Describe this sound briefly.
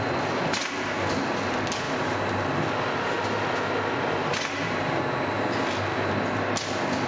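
Industrial film laminating machine running.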